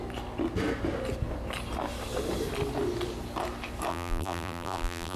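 A person biting and chewing crunchy raw green vegetables: a string of short crisp crunches that come quicker in the second half.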